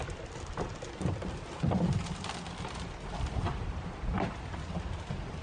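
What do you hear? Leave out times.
Hull of an Old Town open canoe thudding onto leaf-covered ground as it is set down off the shoulders.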